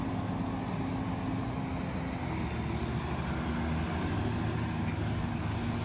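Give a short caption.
Tractor diesel engines running.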